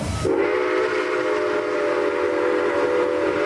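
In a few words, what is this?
steam whistle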